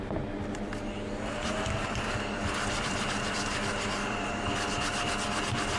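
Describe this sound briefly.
Scratching at the coating of a scratch-off card with a small tool.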